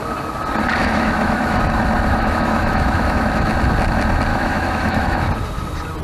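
A model boat's motor starts with a click about half a second in, runs steadily with a thin whine, and fades out over the next few seconds. A short, sudden louder noise follows near the end.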